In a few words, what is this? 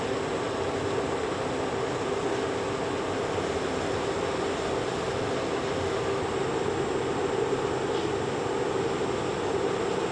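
drone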